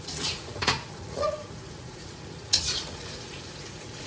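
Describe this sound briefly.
Spatula scraping and knocking against a metal wok at irregular intervals while stirring sliced lung in thick red-chilli sambal, over a low steady sizzle of frying.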